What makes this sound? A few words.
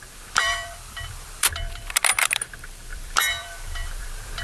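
rifle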